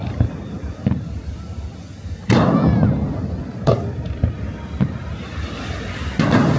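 Aerial firework shells bursting: about five heavy booms at uneven gaps, the loudest about two and a half seconds in, each trailing off in a rumbling echo, with smaller pops in between.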